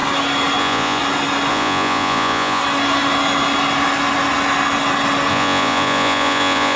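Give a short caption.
Electric heat gun running steadily on its low setting, its fan giving a constant whining hum and hiss of blowing air as it is passed over decor paper to flatten the creases.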